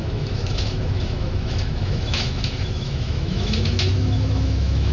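Alexander Dennis Enviro 400 double-decker bus engine running as the bus drives, heard from inside the passenger saloon: a steady low rumble whose pitch rises a little past three seconds in as it picks up speed, with scattered clicks over it.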